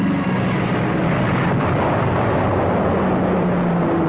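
Steady roar of propeller aircraft engines on an old film soundtrack, with a few held low tones under the noise and a swell about halfway through.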